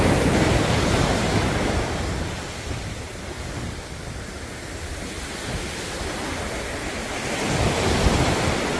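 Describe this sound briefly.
Small sea waves breaking and washing up a sandy beach.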